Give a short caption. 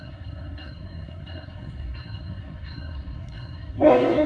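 Approaching CSX diesel locomotive sounding its horn.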